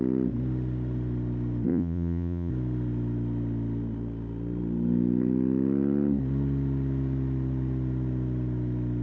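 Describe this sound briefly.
2020 BMW R 1250 GS's boxer-twin engine, heard from the rider's seat through an SC Project titanium slip-on exhaust with its dB-killer fitted. It revs up through the gears and falls back again several times, with short sharp cracks at several of the gear changes.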